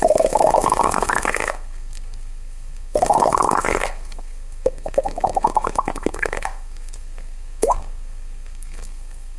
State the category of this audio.
Sound effects > Objects / House appliances